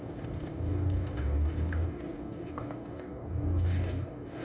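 Silicone spatula stirring melting milk chocolate and cream in the metal pot of an electric rice cooker: faint squishing and scraping, with a couple of low bumps.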